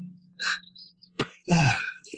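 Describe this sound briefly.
A man's hard breathing from exertion during burpees with a sandbag: three forceful exhaled grunts, each falling in pitch, the last as he presses the sandbag overhead.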